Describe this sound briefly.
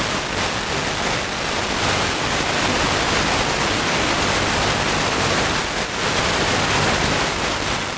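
Loud, steady hiss of radio static from an analog FPV video downlink's audio channel.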